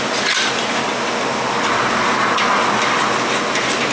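Sharp click about half a second in, then a fainter click and light scraping, as a metal PCIe slot cover is fitted into the rear of a PC case.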